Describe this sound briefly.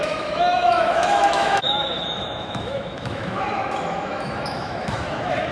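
Live basketball game in a large gym.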